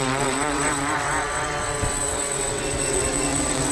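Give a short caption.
Electric quadcopter's propellers whirring in flight: a buzzing whine whose pitch keeps wavering up and down as the motors speed up and slow down.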